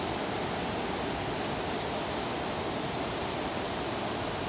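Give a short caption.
Stepped waterfall and white-water rapids pouring steadily: a loud, even rush of falling water.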